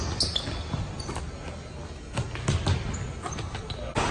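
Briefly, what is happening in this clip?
Basketball bouncing on a hardwood gym floor during a game, with repeated sharp thuds, short high sneaker squeaks, and scattered players' voices in an echoing gym.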